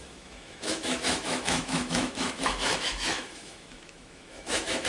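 Bread knife sawing through a crusty loaf of bread, the crust rasping in quick, even strokes. Two runs of sawing with a short pause between them.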